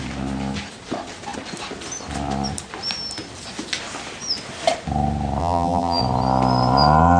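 Adult dog growling at a puppy as a warning correction: short low growls, then a long growl from about four and a half seconds in that rises in pitch near the end as it bares its teeth.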